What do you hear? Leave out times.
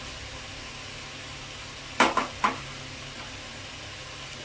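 Spatula knocking and scraping against a non-stick frying pan while fried chicken wings are tossed in a thick honey barbecue sauce.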